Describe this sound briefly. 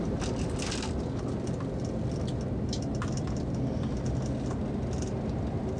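Cabin noise of a JR double-decker highway bus cruising on an expressway: a steady drone of engine and tyres with a steady hum, and scattered light rattles and ticks from the interior.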